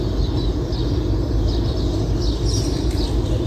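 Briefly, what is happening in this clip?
Small birds chirping again and again, over a steady low rumble.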